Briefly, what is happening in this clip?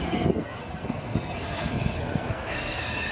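Berlin S-Bahn electric train pulling away and speeding up, its traction motors whining in several tones that rise steadily in pitch over a running rumble of wheels on rail.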